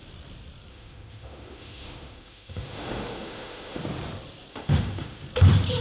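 BMX bike rolling on the ramps with its freewheel hub ticking, then two thuds near the end, the second the loudest.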